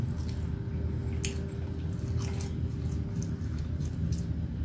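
A person chewing a mouthful of taco with mouth closed, with short clicks now and then, over a steady low hum.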